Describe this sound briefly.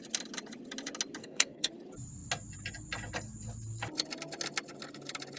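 Ratchet wrench clicking in quick runs with metallic clinks as a 17 mm nut is run onto the front motor mount stud by hand.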